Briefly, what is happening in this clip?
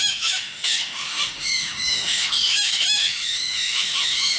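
Many caged parrots, monk parakeets and conures among them, calling at once: a constant chatter of short, shrill squawks and chirps that slide up and down in pitch and overlap one another.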